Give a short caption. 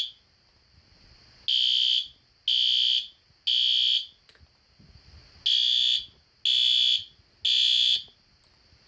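System Sensor Spectralert Advance PC2W ceiling-mount horn strobe sounding the temporal-three fire alarm code at its low-volume setting.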